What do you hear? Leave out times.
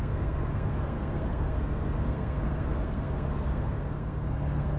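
The 7.3-litre turbo-diesel V8 of a 2000 Ford F-350 Super Duty dually pickup running steadily at highway cruising speed, heard from inside the cab along with tyre and road noise.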